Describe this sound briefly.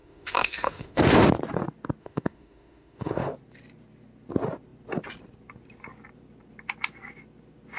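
Steel muzzle brake being screwed by hand onto an AK pistol's threaded muzzle. A burst of crunchy metal scraping and handling knocks comes first.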